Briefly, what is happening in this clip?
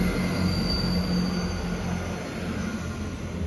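Class 158 diesel multiple unit pulling out of the station under power.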